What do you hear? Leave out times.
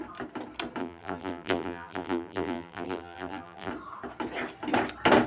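Wooden spatula stirring and pressing a thick milk and ground sabudana mixture in a non-stick pan: a run of short scraping, squishing strokes.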